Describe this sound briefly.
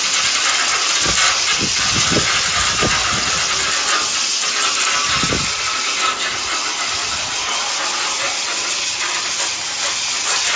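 Straight stream of water from a garden hose spraying steadily into the coil fins of a central air conditioner's outdoor condenser unit, washing caked dirt out, a steady hiss.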